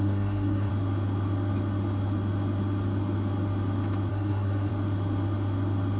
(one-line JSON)
{"title": "Istanbul - Berlin: Relocomotivication in Oradea, Romania", "date": "2010-11-29 03:09:00", "description": "Sleeplessness witnesses the next relocomotivication. The romanian locomotive is being detached from the train. Although, this is just a guess, brought about by very indistinct vibrations going through the trains body in the very night.", "latitude": "47.07", "longitude": "21.93", "altitude": "138", "timezone": "Europe/Bucharest"}